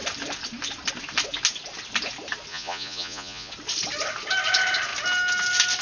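Sausages frying in a small pan over a wood fire, with a run of sharp crackles and sizzling. A rooster crows once near the end, a held call of about a second and a half.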